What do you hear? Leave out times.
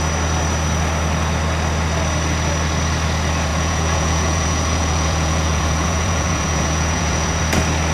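Fire truck engine idling with a steady low drone.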